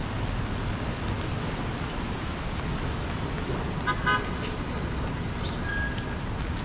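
Steady city traffic rumble. About four and a half seconds in there is a short, quick pitched toot, like a distant vehicle horn.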